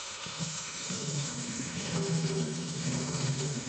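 Tap water running in a steady stream onto soaked chickpeas in a stainless steel colander in a sink, rinsing them.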